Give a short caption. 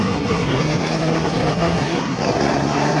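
KTM RC390's single-cylinder engine under hard acceleration on track: the pitch climbs through the revs and drops sharply at each upshift.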